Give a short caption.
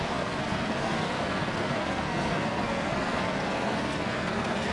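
Steady din of cashew nut processing machinery running, a dense, even noise with a faint hum under it.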